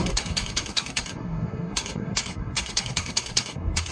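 Computer keyboard keys tapped in quick runs of sharp clicks, several a second, with a pause in the middle, over a faint low steady hum.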